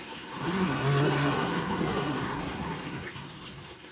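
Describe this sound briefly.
High-level cistern flushing a 1930s Crystal toilet pan, a flush like a very old cast-iron bell syphon cistern.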